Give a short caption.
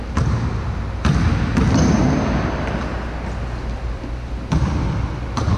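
A basketball being dribbled on a court.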